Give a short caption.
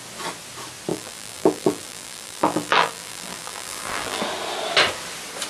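Hands handling plastic-wrapped fiberglass layups on a tabletop: scattered light clicks and knocks.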